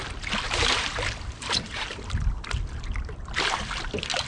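A hooked channel catfish thrashing and splashing at the water's surface beside a boat as it is scooped into a landing net, in irregular bursts of splashing and sloshing water.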